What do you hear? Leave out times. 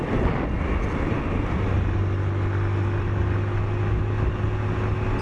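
Motorcycle engine running at cruising speed with wind rushing over the microphone.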